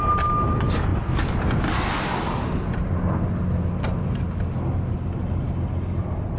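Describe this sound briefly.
Forklift travel alarm beeping.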